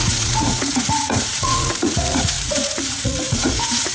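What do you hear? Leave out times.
Onions, green chillies and spice powders sizzling in a nonstick frying pan while a spatula stirs and scrapes through them, with frequent knocks of the spatula against the pan. The masala is being sautéed until the spice powders lose their raw smell.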